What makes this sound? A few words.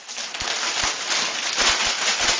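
hay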